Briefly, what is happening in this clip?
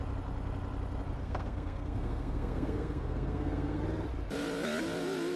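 2021 Yamaha R1's crossplane inline-four through a full Akrapovic exhaust, heard from the rider's position.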